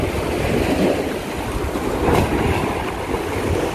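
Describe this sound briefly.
Sea waves surging and washing against rocks, swelling and falling several times, with wind rumbling on the microphone.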